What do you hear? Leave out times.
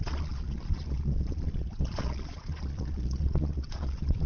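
Wind buffeting the microphone on a canoe crossing choppy water, a heavy uneven rumble.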